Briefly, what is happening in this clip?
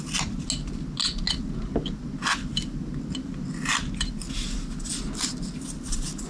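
Carving knife cutting into a small piece of wood.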